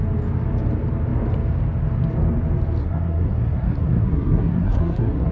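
A steady low rumble with a faint steady hum, and a few short sharp cracks, the clearest about four and a half seconds in, as dogs chew on raw deer carcass and bones.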